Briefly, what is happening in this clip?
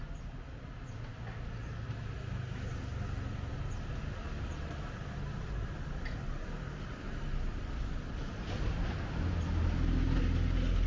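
Street traffic: a motor vehicle's engine grows steadily louder as it draws close.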